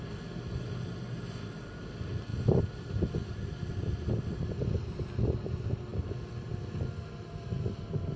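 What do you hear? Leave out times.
Fendt 927 Vario tractor's 7.8-litre six-cylinder turbocharged diesel running steadily as it tows a loaded water tanker, with wind buffeting the microphone in uneven gusts.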